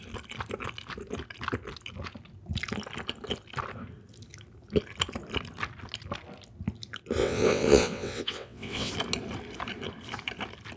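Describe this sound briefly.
Close-miked wet chewing and mouth sounds of eating cold soybean-milk noodle soup: many small clicks and smacks.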